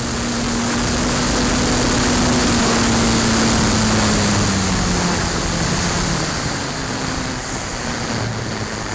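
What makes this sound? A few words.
RC airplane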